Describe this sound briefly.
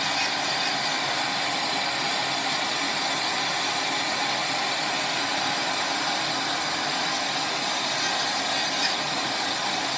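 Dremel rotary tool running steadily with a thin bit cutting away the plastic housing of a chip module: a constant high-speed motor whine with the rasp of the bit on plastic.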